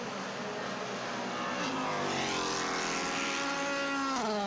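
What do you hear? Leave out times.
Several endurance-racing sports-prototype cars pass at speed one after another, their engines running hard.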